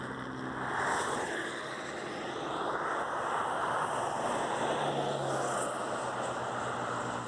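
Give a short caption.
Highway traffic going by: cars and trucks passing in waves of tyre and wind noise, with the steady engine hum of a heavy truck, a semi-trailer, passing late on.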